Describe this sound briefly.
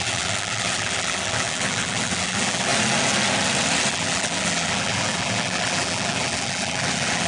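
Several demolition derby cars' engines running and revving together, a loud, continuous engine din.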